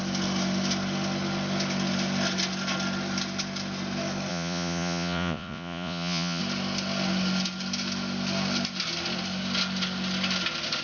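A homemade forage chopper-grinder machine running steadily while chopping leafy green branches: a constant motor hum with a crackle of stalks and leaves being cut. The hum breaks briefly about five and a half seconds in and sags in pitch around nine seconds as the machine takes a load.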